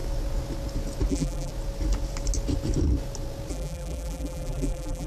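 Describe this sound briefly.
Scattered small clicks and taps of steel needle-nose pliers gripping and bending thin galvanized wire into hooks and handling small 3D-printed PLA parts, with a few soft knocks and a faint steady hum underneath.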